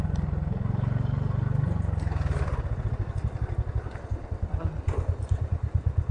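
Scooter's single-cylinder engine running at low revs as the scooter slows. The steady drone gives way about halfway through to a rapid, even pulsing, and there is a sharp click near the end.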